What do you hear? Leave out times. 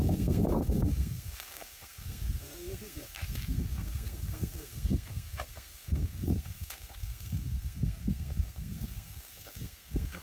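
Irregular gusty rumbling on the microphone outdoors, with rustling in dry grass and indistinct voices.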